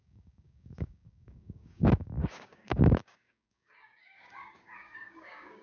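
Handling noise on a phone's built-in microphone: low muffled thumps and rustles, with two loud, short bursts about one and a half and two and a half seconds in.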